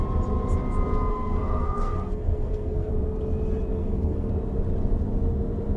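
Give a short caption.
Mercedes-Benz Travego coach's retarder whining, heard from inside the passenger cabin as a steady whine that drifts slowly in pitch over the low rumble of the moving coach.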